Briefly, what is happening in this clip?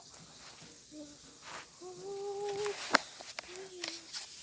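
A child's voice humming softly in a few short, fairly steady notes.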